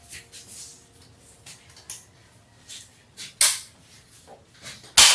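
Circuit breakers being handled in a breaker panel: light plastic clicks and rustling, then two loud sharp snaps about a second and a half apart, the second one near the end.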